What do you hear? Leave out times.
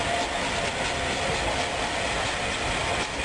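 Southern Railway Bulleid light Pacific steam locomotive 34007 running slowly past, with a steady hiss of steam from its open cylinder drain cocks as the train rolls by.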